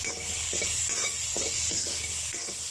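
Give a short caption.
Whole prawns sizzling in butter in a metal wok, with a steady frying hiss, while a utensil stirs them and knocks and scrapes against the wok in frequent sharp clacks.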